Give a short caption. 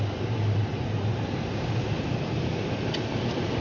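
Car heard from inside the cabin while driving on a snowy road: steady engine and tyre noise.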